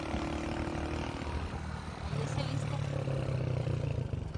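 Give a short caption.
Italika FT150 motorcycle's single-cylinder engine running under way.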